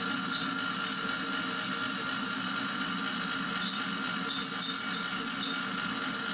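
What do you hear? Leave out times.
Window-type air conditioner running with its cover off, compressor and fan motor together making a steady running noise with several constant tones.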